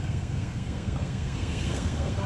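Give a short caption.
Heavy, steady bass rumble from a large subwoofer-stacked sound-horeg system (Tanpa Batas Audio, 12 subs) running during a sound check, with voices talking over it.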